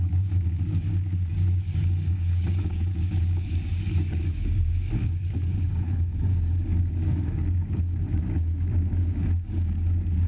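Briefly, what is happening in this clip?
XV Monotype ice yacht runners rumbling over the ice at speed, a loud steady low rumble carried through the hull, with a rushing hiss above it.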